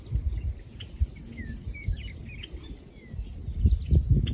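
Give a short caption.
Several songbirds calling and singing in a marsh: short whistled notes that drop in pitch, repeated over and over.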